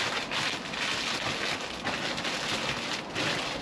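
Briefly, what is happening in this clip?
Plastic bag and insulation material rustling and crinkling as they are handled, in uneven bursts.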